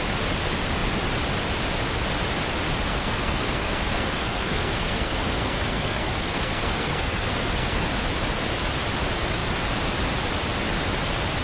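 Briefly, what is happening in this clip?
Loud, steady static hiss, even from low to high pitch and unchanging throughout, with no speech or other sound.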